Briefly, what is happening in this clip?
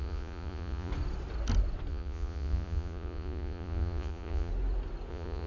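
Jeep Wrangler JL Rubicon crawling over rock at low speed, a steady low rumble.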